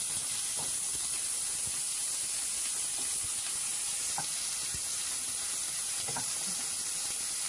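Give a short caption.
Chopped onions sizzling in hot oil with mustard seeds, curry leaves and dried red chilli in a non-stick kadhai, stirred with a wooden spatula. The sizzle is a steady hiss with occasional light taps of the spatula.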